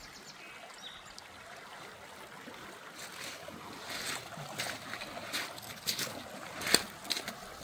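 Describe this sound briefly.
River water lapping and splashing.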